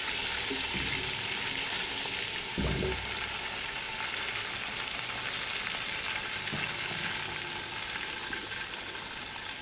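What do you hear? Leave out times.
Sliced onions frying in hot oil in a nonstick pot, a steady sizzle with scattered clicks and scrapes from a spatula stirring them.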